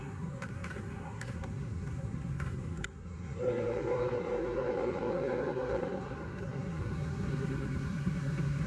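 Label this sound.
train horn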